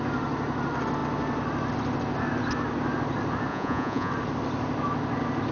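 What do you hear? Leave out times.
A vehicle engine running steadily while driving, heard from on board as an even, deep drone.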